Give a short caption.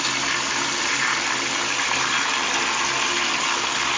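Crane Plumbing toilet with a flush valve flushing.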